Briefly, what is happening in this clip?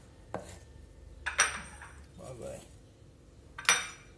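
Kitchen knife chopping green onions on a wooden chopping board.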